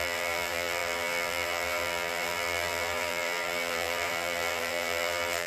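Countertop blender motor running at high speed with a steady whir and a high whine, frothing a thin pancake batter; it is switched off near the end and stops abruptly.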